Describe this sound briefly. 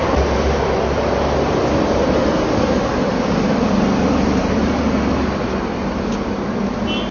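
Road traffic on a busy street.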